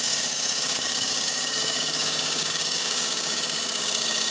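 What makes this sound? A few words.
wood lathe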